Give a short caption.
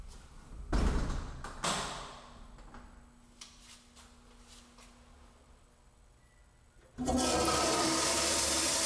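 Stainless steel toilet flushing.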